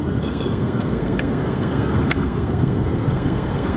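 Steady rumble of street traffic, with a few sharp taps of a knife on a wooden chopping board as an onion is cut.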